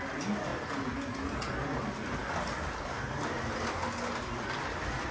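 1/24 scale BMW slot car running laps on a plastic slot car track: a steady electric motor whir with the rattle of the car along the track slot, and small ticks.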